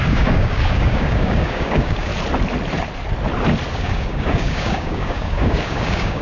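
Water rushing and splashing along the hull of a Sunfish sailboat moving under sail, with wind buffeting the microphone in a steady low rumble.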